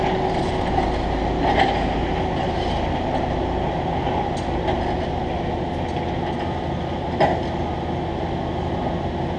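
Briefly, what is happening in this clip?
A heavy engine running steadily with an even drone.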